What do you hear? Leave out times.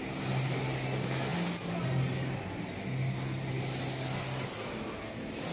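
Electric RC drift cars' motors whining up in pitch again and again as the cars accelerate, about half a dozen times, over a steady hiss.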